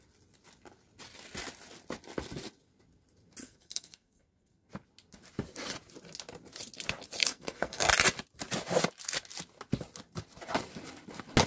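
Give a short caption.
Gift packaging being torn open and handled: tape tearing off a foam box, and cardboard flaps and plastic wrapping rustling and crinkling. The noise comes in irregular bursts.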